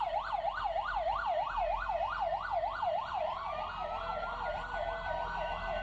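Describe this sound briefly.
Several fire service vehicle sirens sounding together.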